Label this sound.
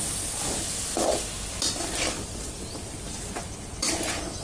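frying food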